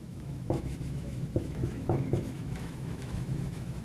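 Dry-erase marker writing on a whiteboard: a series of short, separate strokes as a line of words is written.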